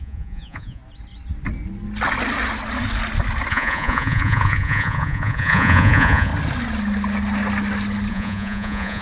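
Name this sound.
electric outboard motor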